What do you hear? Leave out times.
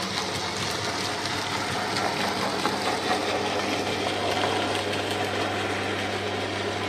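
N gauge model trains running: a small electric locomotive motor whirring, with a steady low hum and occasional light clicks of wheels on the track.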